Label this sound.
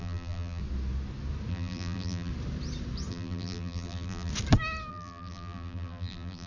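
cat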